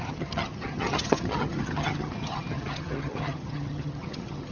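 Two dogs, an Ibizan hound and a black-and-tan dog, playing and chasing: short whimpering yips and scuffling footfalls on dirt, with scattered clicks.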